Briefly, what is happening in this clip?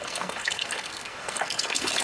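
Sleeping bag shell rustling and crinkling as it is handled and stuffed into its stuff sack.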